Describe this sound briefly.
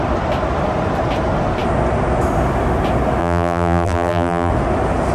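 Steady cabin noise inside a Boeing 737 MAX 8 airliner: an even rush of engine and air noise, with a few faint clicks.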